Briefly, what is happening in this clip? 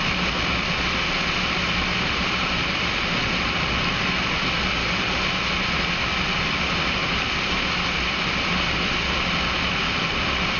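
Cessna 172's piston engine and propeller running steadily on final approach, with air rushing past the camera mounted outside the fuselage. The sound holds steady throughout.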